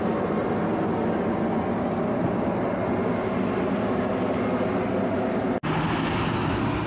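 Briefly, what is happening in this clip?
Steady drone of aircraft and ground equipment on an airport apron, mixed with wind rumble on the microphone.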